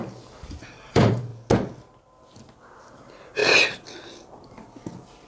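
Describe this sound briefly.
A light knock.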